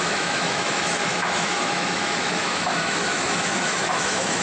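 Commercial kitchen din: the steady rushing of ventilation fans over the cooking line, with a few light clinks of pans or dishes, about one and a half seconds in, near three seconds and after four seconds.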